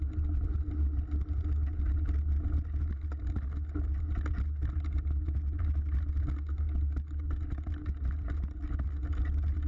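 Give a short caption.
Mountain bike ridden fast down a dirt trail: a steady heavy rumble of wind and tyres on the microphone, with frequent small rattles and knocks from the bike over the bumps.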